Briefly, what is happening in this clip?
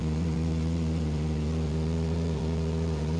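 Piston engine and propeller of a high-wing single-engine light airplane in cruise, a loud, steady drone heard inside the cabin.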